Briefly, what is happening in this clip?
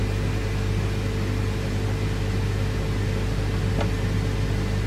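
Steady low electrical hum with faint hiss.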